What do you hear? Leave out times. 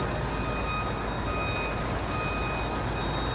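Semi-truck tractor unit reversing under a drilling-rig trailer, its diesel engine running with a reverse alarm beeping over and over.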